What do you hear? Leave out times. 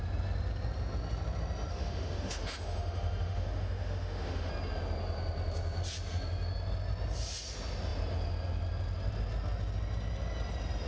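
CN diesel-electric locomotives passing slowly at close range: a deep steady engine rumble under high wavering wheel squeal.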